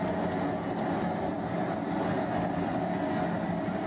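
Steady roar of an outdoor gas burner under a large crab-boil pot, with the seasoned water at a rolling boil.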